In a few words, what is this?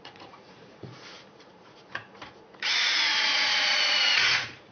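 electric screwdriver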